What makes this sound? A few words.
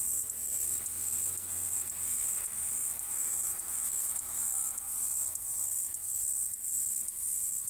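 insects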